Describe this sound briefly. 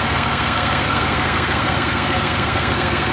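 Sawmill band saw running and cutting lengthwise through a teak log: a loud, steady machine noise of the drive and blade in the wood.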